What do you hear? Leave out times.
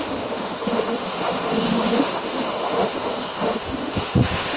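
Pressure washer spraying water in a steady hiss while rinsing foam off a car.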